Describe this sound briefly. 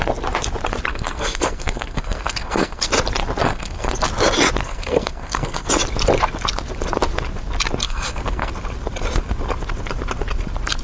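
Close-miked eating: chewing and crunching bites with many sharp, irregular clicks, as mussels are scooped from their shells with a spoon and eaten.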